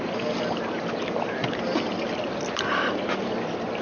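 Steady sound of water lapping gently against a moored yacht's hull, with one sharp click a little under three seconds in.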